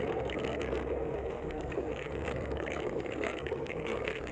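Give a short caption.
Steady road and wind noise of a bicycle riding along a city street, with many small scattered ticks and rattles.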